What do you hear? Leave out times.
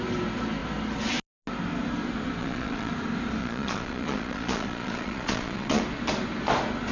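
Workshop background noise: a steady hum and rumble with a few sharp knocks and taps.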